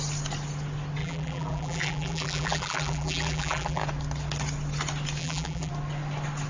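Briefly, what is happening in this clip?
Unboxing handling noises.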